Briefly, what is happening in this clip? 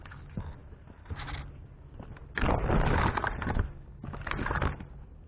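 Footsteps crunching and scraping on a dirt mountain trail.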